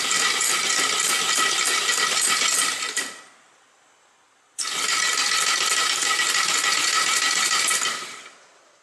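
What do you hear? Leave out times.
The DC motor of a homemade automatic blackboard machine driving its toothed timing belt to move the flexible blackboard and screen.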